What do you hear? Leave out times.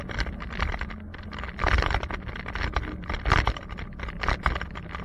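Riding noise picked up by a handlebar-mounted camera on a bike: a steady rumble of wind and road with a faint low hum, broken by several louder knocks and rattles from the bars.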